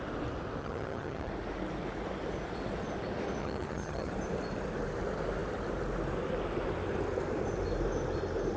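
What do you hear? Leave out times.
Small rocky stream rushing and babbling steadily over stones and little riffles.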